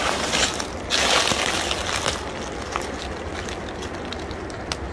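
Close rustling and crinkling for about two seconds with a few sharp clicks, the loudest a little past two seconds in, then only faint scattered ticks.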